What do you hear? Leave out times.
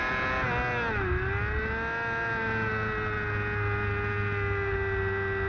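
Superstock racing motorcycle's engine running at high revs, heard onboard with wind rush.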